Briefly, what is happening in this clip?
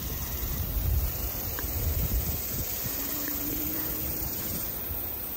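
Storm wind buffeting the microphone, with a few heavier gusts.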